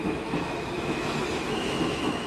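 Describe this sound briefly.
R160 subway train pulling out and picking up speed: the traction motors' whine climbs in steps, with wheels clicking over rail joints. It grows steadily louder as the cars pass.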